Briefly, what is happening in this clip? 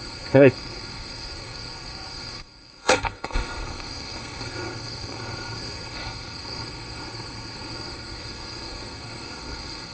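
A single crossbow shot: a sharp crack.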